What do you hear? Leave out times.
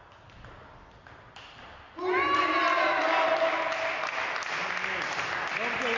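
Table tennis rally: the ball clicks sharply and repeatedly off rubber paddles and the table.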